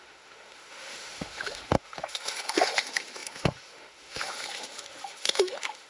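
Water splashing and sloshing in the shallows as a hooked trout is handled in the weed, in several irregular bursts with a few sharp knocks.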